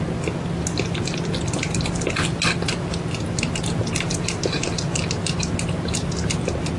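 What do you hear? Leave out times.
Cats licking and grooming: runs of quick, wet clicks and smacks from their tongues.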